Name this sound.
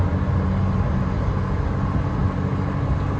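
excavator engine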